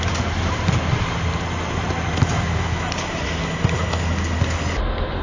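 Steady low hum and rushing noise filling a large air-supported sports dome, the sound of its inflation and ventilation fans, with a few sharp knocks and indistinct voices over it.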